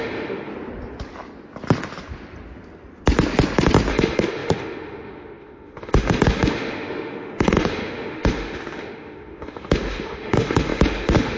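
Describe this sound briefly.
Fireworks display.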